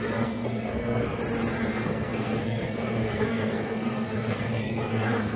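Racing hydroplanes' two-stroke outboard engines running at full speed as the boats pass close by, a steady high engine drone.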